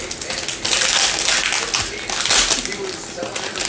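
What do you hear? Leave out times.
Foil wrappers of Bowman baseball card packs crinkling as they are torn open, with cards handled between packs.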